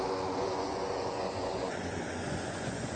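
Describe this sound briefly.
DJI Matrice 350 RTK quadcopter's propellers buzzing steadily as the drone comes down to land, a stack of steady tones that shift slightly in pitch.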